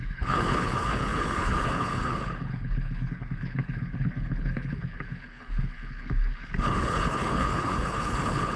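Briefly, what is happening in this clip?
Motocross bikes running on a dirt track, engines droning at varying loudness.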